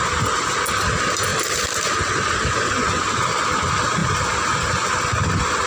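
A knife slicing through a block of paneer, with a few soft knocks against the board, over a steady background hiss and hum.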